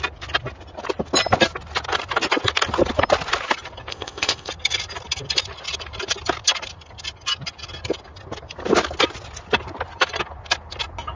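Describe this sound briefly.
Metal hardware clinking and clanking: steel bolts, nuts and brackets handled and fitted while a bandsaw mill frame is bolted together, in irregular clicks and knocks with denser runs of rapid clicking in places.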